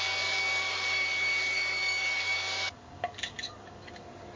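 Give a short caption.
Table saw with a 24-tooth square-top rip blade running with a steady whine while cutting finger-joint slots in lacewood.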